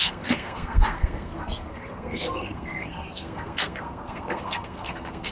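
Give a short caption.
Four-week-old husky puppies moving about on a wooden floor: scattered light clicks of claws and paws.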